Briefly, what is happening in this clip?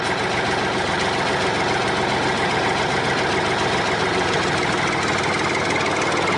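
Tractor engine sound.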